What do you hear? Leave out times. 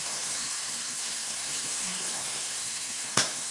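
Stir-fried vegetables and egg sizzling steadily in a hot kadai under freshly added cooked rice.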